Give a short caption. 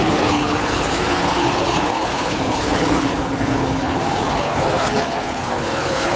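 Several sprint car engines racing around an oval track, a loud continuous engine note whose pitch keeps rising and falling as the cars accelerate down the straights and lift for the turns.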